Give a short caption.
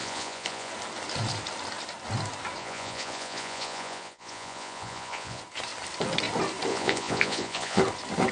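Pakora batter deep-frying in hot oil in a karahi: a steady crackling sizzle.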